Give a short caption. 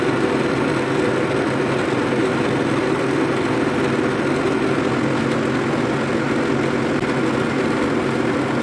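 Tow truck's diesel engine running steadily while its winch cable is pulled out to the crashed truck.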